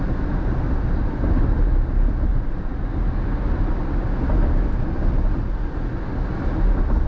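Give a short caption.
Steady road and tyre noise of a car cruising on a wet freeway, heard from inside the cabin.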